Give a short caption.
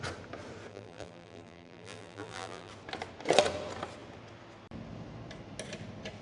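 Irregular knocks, clicks and rattles of plastic and metal motorcycle parts being handled and pulled off during disassembly.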